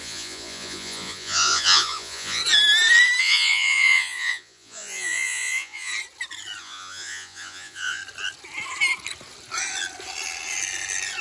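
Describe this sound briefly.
Tap water running and splashing while a piglet is bathed.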